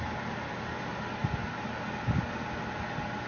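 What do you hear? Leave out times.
Steady low mechanical hum, with a few soft low thumps.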